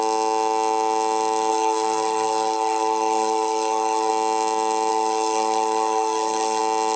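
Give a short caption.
AC TIG welding arc on aluminum plate, a steady buzz as a fillet weld is run along a lap joint.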